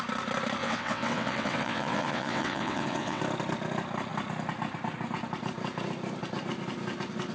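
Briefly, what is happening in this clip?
Johnson 55 hp Seahorse two-stroke outboard running out of the water on its trailer, a fast steady firing rattle.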